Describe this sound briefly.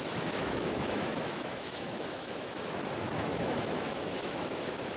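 Ocean surf breaking and washing over a reef, with wind on the microphone.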